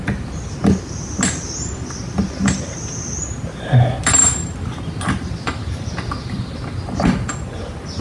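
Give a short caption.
Irregular light metallic clicks and clinks of hand tools and shock absorber parts being handled during a strip-down, a few of them ringing briefly, with a faint high hiss now and then.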